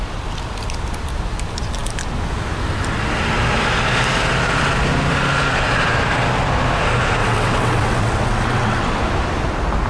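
A motor vehicle driving past, its sound swelling about three and a half seconds in and fading away over the following few seconds. A few sharp clicks come earlier, about half a second in.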